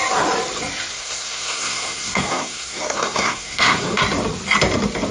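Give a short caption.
Spice paste sizzling loudly in a hot metal pan as freshly added water boils off.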